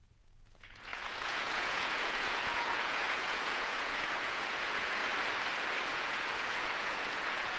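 Audience applause from a large crowd on a live concert recording played from a vinyl record, swelling in about half a second in and then holding steady.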